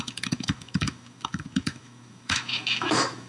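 Typing on a computer keyboard: a quick run of key clicks, then two louder knocks a little over halfway through.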